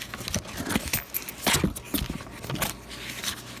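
Nickels clinking against each other as a paper coin roll is opened and poured out onto a cloth mat: a series of separate metallic clinks, the loudest a little before the middle.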